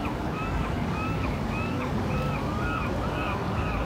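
Outdoor city ambience: a steady low rumble, with a short high chirp repeating evenly about twice a second throughout.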